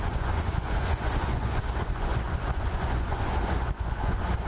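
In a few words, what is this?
wind noise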